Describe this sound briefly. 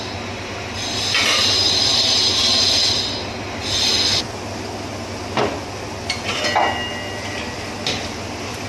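Metal spatula stirring shredded crab sticks frying in oil in a steel wok: a steady low sizzle with sharp, irregular clinks and scrapes of the spatula against the wok.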